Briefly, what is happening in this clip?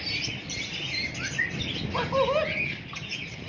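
A dense, continuous chorus of chirps and tweets from many caged birds.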